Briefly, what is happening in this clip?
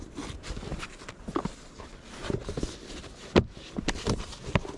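Zips being pulled on camping gear, among irregular clicks, knocks and rustles of things being handled.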